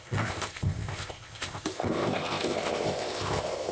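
Fresh cow's milk poured from a bucket into a plastic pail, a steady splashing rush that starts suddenly about two seconds in. Before it come low, indistinct sounds.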